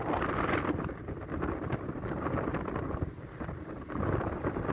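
Low, uneven rumble of wind buffeting the microphone, mixed with road noise from a moving vehicle.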